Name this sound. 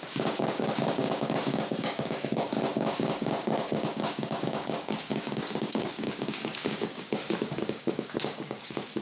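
puppy footsteps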